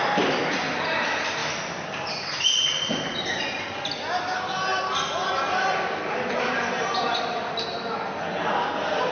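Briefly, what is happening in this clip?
Steady babble of many voices in a large, echoing hall, with the light clicks of a table tennis ball striking bats and the table during rallies.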